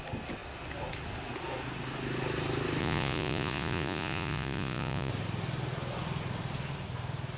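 Engine of a passing motor vehicle, a low hum that grows louder over a few seconds and then fades.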